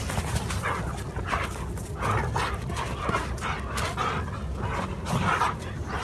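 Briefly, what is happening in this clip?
Dogs panting as they run and play, with irregular scuffs and knocks throughout.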